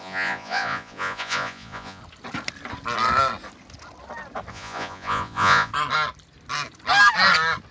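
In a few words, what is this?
goose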